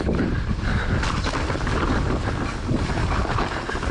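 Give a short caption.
Mountain bike rolling fast down a snow-covered dirt trail: a steady rumble of wind on the microphone and tyres on the ground, with short rattles and knocks from the bike over bumps.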